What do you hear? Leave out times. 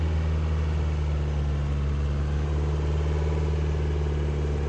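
Off-road 4x4 engine held at steady high revs, working under load as the vehicle is pulled out of a muddy water hole on a tow strap.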